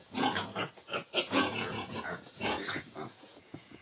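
Piglet squealing in short, irregular, repeated bursts while it is caught and held in a man's hands.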